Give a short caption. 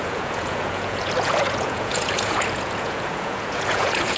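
River floodwater flowing steadily, with several louder bursts of rushing water.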